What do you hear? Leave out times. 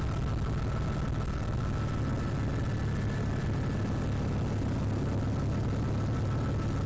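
Helicopter rotor and engine running steadily in flight, heard from inside the cabin: a loud, even low drone with a faint steady high whine over it.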